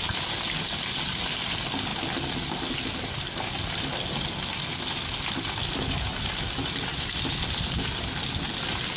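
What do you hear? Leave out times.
Tempe slices deep-frying in hot oil in a wok: a steady sizzle with scattered small pops and crackles as they fry toward golden brown.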